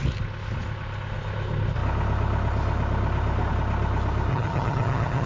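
John Deere 5083E tractor's four-cylinder diesel engine idling steadily, louder from about two seconds in.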